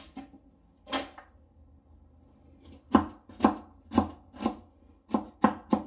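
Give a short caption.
Kitchen knife chopping an onion on a wooden cutting board.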